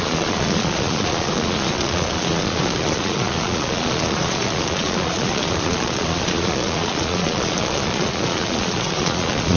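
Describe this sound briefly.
Steady rain falling, an even dense hiss.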